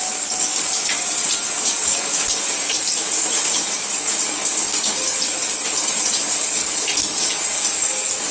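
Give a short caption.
Shower water spraying from a wall-mounted shower head onto a person and tiled walls: a steady hiss with many small droplet crackles.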